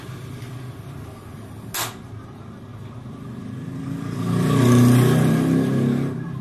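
A motor vehicle's engine passing by, swelling to a peak about five seconds in and fading away. A single sharp clank about two seconds in.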